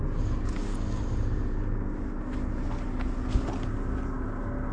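A steady low engine hum, with faint scattered clicks and a single short thump about three and a half seconds in.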